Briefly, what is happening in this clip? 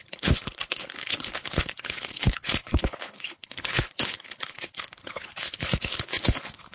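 Foil trading-card pack wrapper being crinkled and torn open, a steady crackle broken by a string of sharp snaps.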